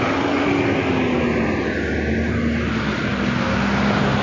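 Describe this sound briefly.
A double-decker bus's diesel engine running close by, over street traffic noise.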